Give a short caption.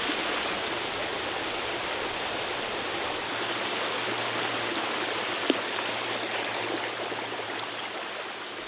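Creek water running steadily over a stony bed, with a few brief soft clicks.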